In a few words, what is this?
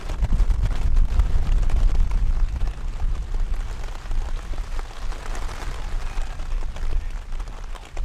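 thunderstorm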